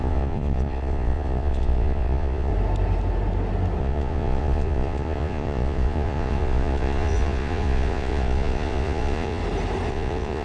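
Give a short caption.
Pair of HŽ Cargo series 2062 diesel-electric locomotives running on a freight train, their engines giving a loud, steady low drone.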